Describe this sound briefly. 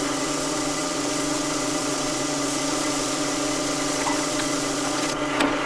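Drill press motor running steadily, with a hiss as the bit drills rivet holes through a metal hinge held in a drilling jig.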